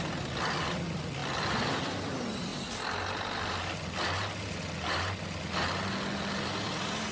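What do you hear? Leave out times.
Heavy truck engine running steadily.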